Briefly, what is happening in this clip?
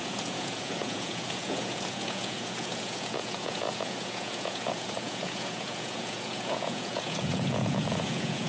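Steady rain falling, with scattered sharp clicks of single drops landing.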